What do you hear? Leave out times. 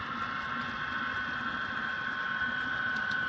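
HO-scale model train running along the layout track, heard from on board: a steady high whine from the locomotive's motor and gearing over an even rolling rumble of wheels on rail.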